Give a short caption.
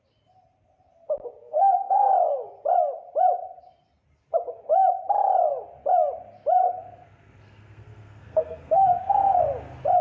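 Spotted dove (tekukur) cooing.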